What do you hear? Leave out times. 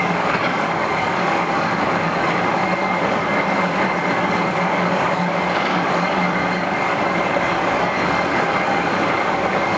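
A railway turntable turning with a steam locomotive on it.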